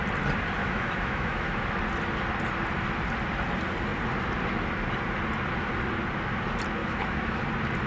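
Steady noise of a running car heard from inside the cabin, with a few faint clicks near the end from a plastic fork against a foam takeout container.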